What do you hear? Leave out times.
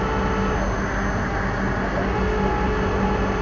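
Rollback tow truck's engine running steadily with a hydraulic whine as it powers the tilting bed and winch. The pitch of the hum shifts a few times, with a few sharp clicks.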